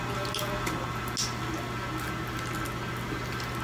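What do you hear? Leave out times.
Child biting and chewing pizza close to the microphone: soft wet mouth sounds and scattered small clicks.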